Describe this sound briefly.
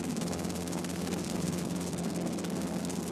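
Helicopter running at a steady speed: a loud, even drone with a constant low hum.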